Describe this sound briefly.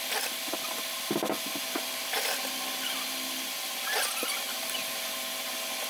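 Cotton fabric being handled and folded on a wooden sewing table: scattered soft rustles and light taps over a steady background hum.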